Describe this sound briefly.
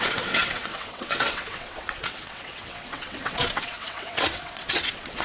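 Steel shovel digging into loose red soil: crunching scrapes of the blade through dirt.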